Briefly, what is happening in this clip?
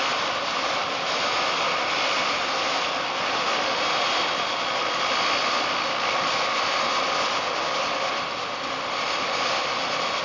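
Light turbine helicopter's engine running steadily on the ground: a constant whine over a rushing noise.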